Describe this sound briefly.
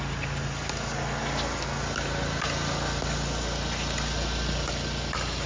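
Pickleball rally.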